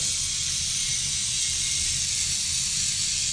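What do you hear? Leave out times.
Small electric motor and gears of a K'nex toy car running steadily as it drives, a hissy whir.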